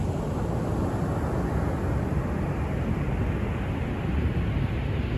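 Ocean surf breaking on a sandy beach, a steady rush with heavy wind rumble on the microphone; the surf swells a little louder about halfway through.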